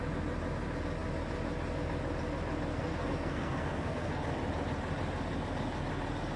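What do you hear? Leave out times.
Large diesel excavator engine idling steadily, a constant low engine drone with no change in speed.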